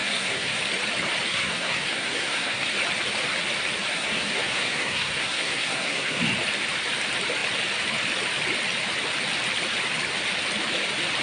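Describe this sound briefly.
Shallow stream running over rocks: a steady rush of water.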